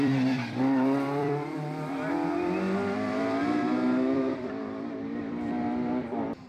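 Rally car's engine slowing for a junction corner, then accelerating away hard. The engine note falls about half a second in, climbs through the revs, drops at a gear change about four and a half seconds in, and fades suddenly near the end as the car goes off down the road.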